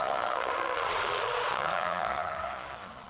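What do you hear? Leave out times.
Cars drifting: engines held at high revs, rising and falling with the throttle, over tyres squealing and skidding. The sound changes abruptly a few times as one car's run gives way to another's.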